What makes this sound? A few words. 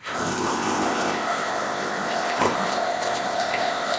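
faucet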